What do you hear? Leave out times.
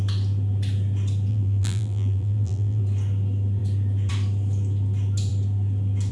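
Wooden spoon knocking and scraping in a saucepan as bolognese mince is spooned out into a glass dish, heard as scattered light clicks and taps with soft squishing, over a steady low hum.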